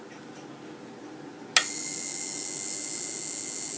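A spark gap driven by a neon sign transformer switched on about two seconds in: a sharp snap, then a steady buzzing hiss as the gap arcs continuously.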